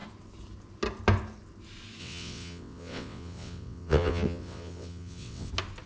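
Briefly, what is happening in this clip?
A kitchen knife sawing through bread on a wooden cutting board, with scraping on the board and a few knocks as knife and bread are moved.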